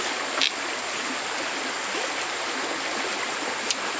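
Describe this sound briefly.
Steady rush of running water, like a stream.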